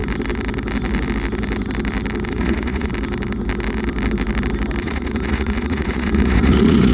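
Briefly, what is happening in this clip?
Bumoto Regnum motorcycle being ridden.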